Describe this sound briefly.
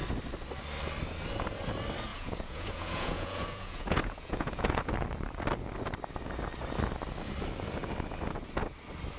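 BMW K1200R Sport's inline-four engine running at low revs, recorded by a camcorder suction-mounted on the bike, with wind buffeting the microphone and frequent short knocks.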